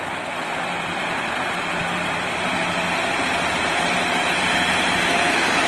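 Diesel engine of a large heavy box truck pulling away at low speed, growing gradually louder as it approaches, with a faint steady whine over the engine from about two and a half seconds in.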